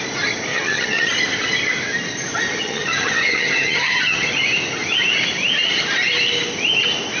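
Tropical rainforest birds in a dawn chorus, several species calling over one another with chirps and whistles. In the second half one bird repeats a rising, then dropping call about five times, roughly twice a second.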